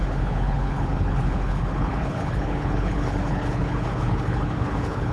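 LS Plus 80 tractor's diesel engine running steadily under light load, heard from inside the cab.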